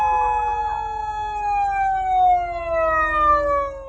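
Japanese police patrol car's siren wailing in one long tone that slides slowly down in pitch, over a low rumble of traffic.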